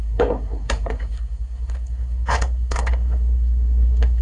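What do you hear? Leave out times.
A plastic toy figure diorama is handled and turned in the hands, making faint scrapes and light clicks.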